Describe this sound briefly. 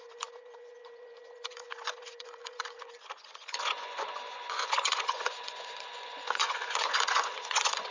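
Hands working copper pipework and pipe clips inside a timber stud frame.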